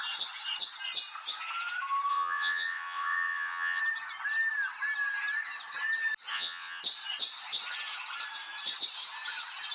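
A dense chorus of many birds calling, chirping and squawking, with short arched calls repeating over and over. It cuts out for just under a second near the end, then starts again.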